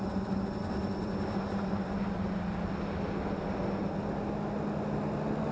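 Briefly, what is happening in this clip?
Blade 350 QX2 quadcopter's four brushless motors and propellers buzzing steadily in flight, heard from the camera on board the drone.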